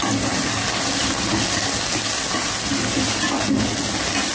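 Chopped onion and garlic sizzling in hot sunflower oil in a kadhai, while a metal spatula stirs them and scrapes and taps against the pan. There are sharper knocks just after the start and again about three-quarters of the way through.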